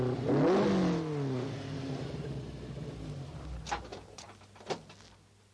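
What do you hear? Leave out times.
Nissan Pulsar's engine revving hard as it is driven on a dirt course, its pitch climbing and dropping several times.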